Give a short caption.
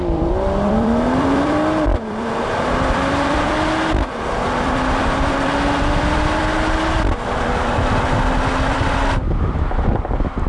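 Mercedes-AMG GLE 53's turbocharged inline-six exhaust pulling hard.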